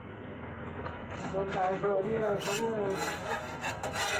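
A spatula scraping and rasping against a wok as noodles are stir-fried, with a wavering high tone through the middle and a couple of sharper scrapes near the end.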